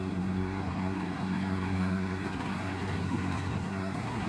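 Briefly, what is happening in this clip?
Kubota DC70 Plus crawler rice combine harvester running while harvesting, its diesel engine and threshing gear making a loud, steady hum.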